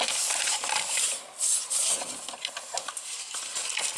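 Handling noise of a small robot car kit: jumper wires and a USB cable rustling and plastic parts clicking as the cable is routed to the Raspberry Pi, with a few sharp ticks near the end.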